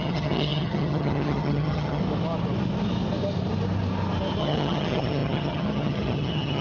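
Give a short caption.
Busy market street noise: people talking in the background, vehicle engines running and horns tooting, with a few sharp knocks along the way.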